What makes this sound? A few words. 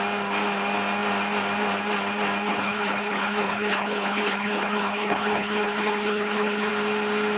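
mixer grinder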